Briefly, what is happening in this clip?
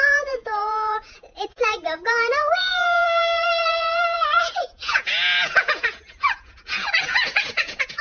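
A young woman's high-pitched voice, playful and giggly.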